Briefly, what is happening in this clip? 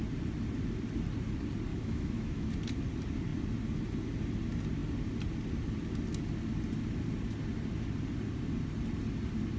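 Cabin noise of a Boeing 777-300ER taxiing: a steady low rumble from its GE90 engines at low taxi thrust and the gear rolling on the taxiway, with a steady low hum underneath.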